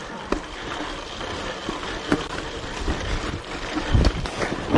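Hardtail mountain bike being ridden down a dirt trail: steady rolling noise with clicks and rattles from the bike, and heavier thumps over bumps about four to four and a half seconds in.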